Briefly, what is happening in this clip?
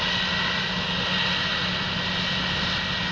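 Claas Lexion 770 combine harvester at work in wheat: a steady, unbroken drone of its engine and threshing machinery.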